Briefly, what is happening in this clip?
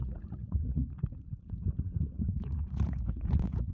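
Muffled underwater rumble of water moving around a submerged camera, with scattered clicks and bubbling throughout.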